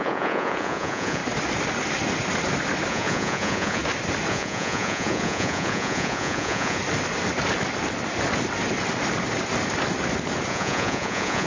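Steady rush of wind buffeting the microphone held out of a moving train's carriage window, over the rumble of the train running on the rails.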